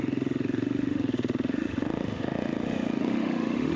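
Kawasaki motocross bike's engine running at low revs under load, stumbling briefly about two seconds in, then revving up near the end.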